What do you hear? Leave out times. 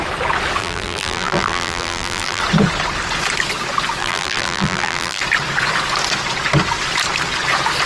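Canoe being paddled: water lapping and trickling along the hull, with frequent small, irregular splashes and knocks from the paddle strokes.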